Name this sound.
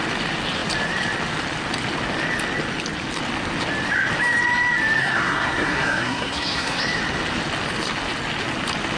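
rooster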